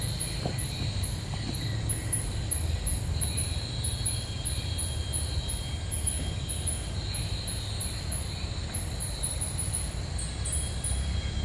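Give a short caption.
Tropical rainforest ambience.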